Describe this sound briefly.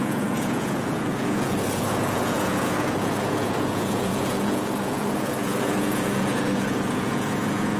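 Craftsman T100 riding lawn tractor running with its throttle up and blades engaged, cutting grass: a steady engine drone with the whir of the mower deck.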